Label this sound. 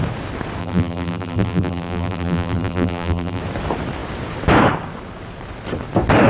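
gunshot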